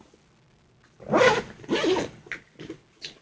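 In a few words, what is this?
zipper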